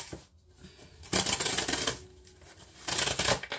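Cardboard shipping box being handled and opened: a click, then two loud bursts of rustling and scraping cardboard, one about one and a half seconds in and one near three seconds.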